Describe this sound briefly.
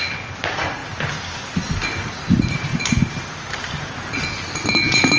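Microphone being handled at its stand.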